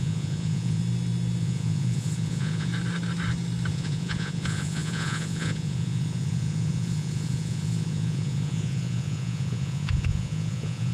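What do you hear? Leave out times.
Small electric motor of a Heljan Class 35 Hymek OO-gauge model locomotive running steadily on bench power through crocodile clips, a steady low hum, now running smoothly with the grease and weathering powder cleared from its wheels.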